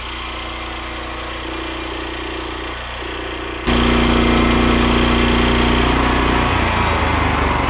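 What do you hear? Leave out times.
Petrol engine of a Frontier OS27 portable bandsaw mill running steadily at low speed.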